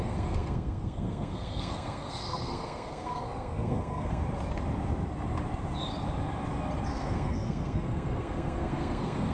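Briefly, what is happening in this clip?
Go-kart running at racing speed, its motor and rushing air heard from the driver's helmet, with several brief high tyre squeals as the kart slides through corners on a slippery concrete track.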